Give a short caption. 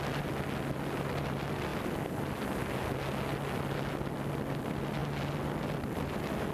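Quadcopter's electric motors and propellers humming steadily while it hovers, heard from its onboard camera with wind noise on the microphone.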